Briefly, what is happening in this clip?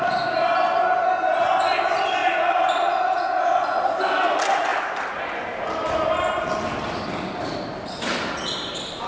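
Basketball game sound in a large gym: a ball being dribbled on a hardwood court, with players' and onlookers' voices calling out and echoing in the hall.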